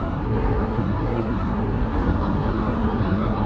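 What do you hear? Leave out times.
Steady road noise of a car driving at highway speed, tyre and engine rumble with wind, heard from inside the cabin.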